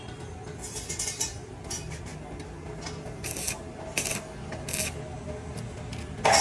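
Metalwork on a steel door frame: a steady low noise with scattered short metallic scrapes and clicks. Near the end, a much louder harsh noise cuts in suddenly.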